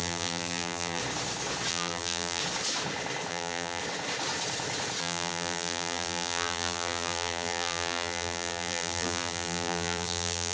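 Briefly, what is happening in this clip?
A machine running steadily.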